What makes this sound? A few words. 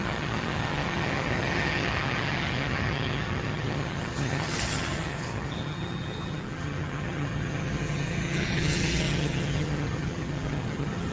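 road traffic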